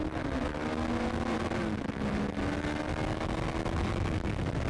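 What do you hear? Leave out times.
Motorcycle engine accelerating, its pitch climbing in several rising sweeps broken by gear shifts, under heavy wind rush on the helmet microphone.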